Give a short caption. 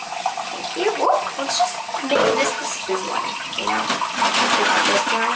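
Kitchen faucet running steadily, its stream splashing into and over a plastic cup being rinsed in a sink of soapy water.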